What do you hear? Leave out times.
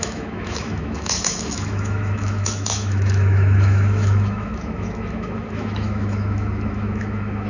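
Crisp, hollow pani puri shells cracked open with the fingers.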